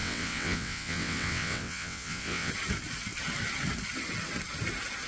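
Bacon frying in a pan on a propane camp stove: a steady sizzle, with a brief tick right at the start.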